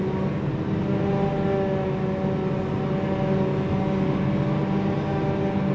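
Claas Jaguar forage harvester chopping grass alongside, together with the towing tractor's engine, heard from inside the tractor cab. It makes an even, unchanging machine hum with several steady tones held throughout.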